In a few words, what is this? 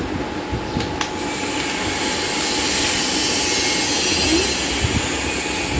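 marker on paper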